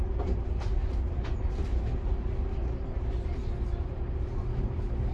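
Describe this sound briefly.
Moving bus heard from inside the cabin: a steady low engine and road drone with a constant hum over it.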